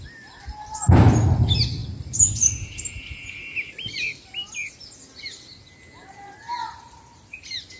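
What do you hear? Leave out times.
Two loud bangs with a rumbling echo.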